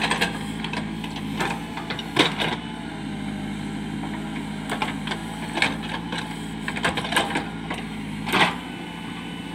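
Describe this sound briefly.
JCB backhoe loader's diesel engine running steadily while it digs a trench, with irregular sharp knocks and clanks, about a dozen spread through the time.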